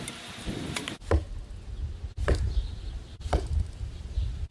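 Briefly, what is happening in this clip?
Arrows striking a foam block archery target.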